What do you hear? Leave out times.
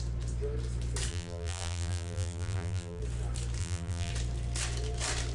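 Foil wrapper of a Topps Chrome baseball card pack crinkling and tearing as it is opened by hand.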